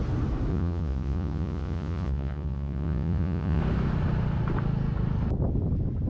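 A motor vehicle riding along a road: steady low engine and road noise with wind on the microphone.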